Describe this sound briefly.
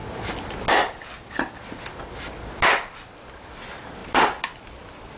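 A splitting axe striking black locust firewood on a chopping block.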